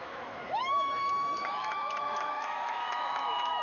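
Rally crowd shouting and cheering in response, several voices holding long high calls together for about three seconds before they trail off.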